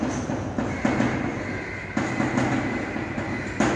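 Chalk scratching on a blackboard as words are written, in a run of short scratchy strokes, with a thin high tone running under them from about a second in.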